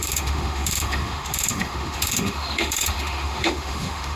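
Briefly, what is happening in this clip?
Ratchet chain binder being worked to slacken a tie-down chain.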